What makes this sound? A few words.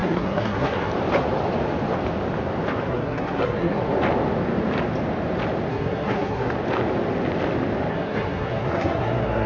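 wind noise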